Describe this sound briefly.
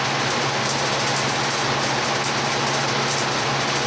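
Steady whir of room fans and an air conditioner running, with a constant low hum under an even rushing noise.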